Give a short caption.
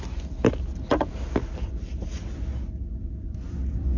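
Plastic string-cheese wrapper crinkling as the cheese is peeled out.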